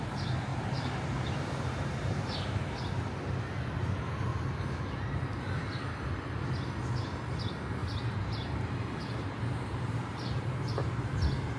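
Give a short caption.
Steady low rumble of city street traffic.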